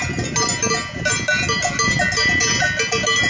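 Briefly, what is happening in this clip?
Many cowbells clanging and ringing together, unevenly and without a break, on a herd of cows walking along.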